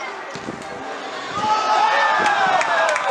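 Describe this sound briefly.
Many voices shouting and calling over each other on a football pitch.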